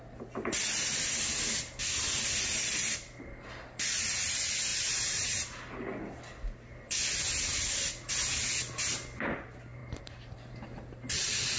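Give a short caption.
Airless paint spray gun hissing in on-off bursts as its trigger is pulled and released while coating cabinets.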